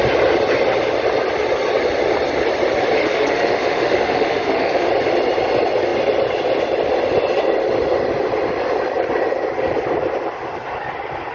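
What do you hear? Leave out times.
A freight train of cement tank wagons hauled by a diesel locomotive passing.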